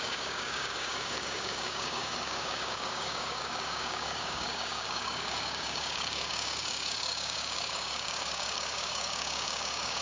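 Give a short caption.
John Deere 6076 inline six-cylinder turbo diesel engine running steadily.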